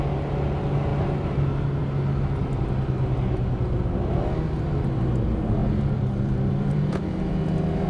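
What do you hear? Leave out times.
Alfa Romeo 75 2.0 Twin Spark's four-cylinder engine running under way, heard inside the cabin.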